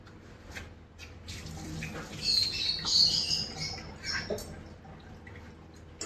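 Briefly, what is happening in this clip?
Birds chirping in short, scattered bursts, with a few sharp clicks in between.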